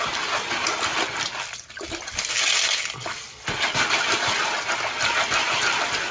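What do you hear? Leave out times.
Tiger nuts being shaken and swished in a plastic colander half-submerged in sink water: splashing and sloshing with many small clicks.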